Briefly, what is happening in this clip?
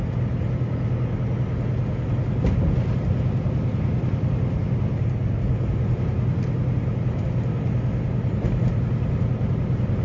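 A truck on the road, its engine and road noise making a steady low rumble.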